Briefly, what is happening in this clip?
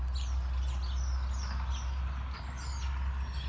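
Small songbirds chirping over and over, thin high notes that slide downward, with occasional duck calls lower down, over a steady low rumble.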